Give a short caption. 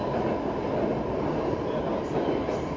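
Stockholm Metro C6 subway car running on the track: a steady, dense rumble of wheels and car body.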